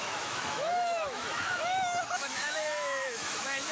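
A steady rush of heavy rain and strong wind, with people shouting and crying out over it.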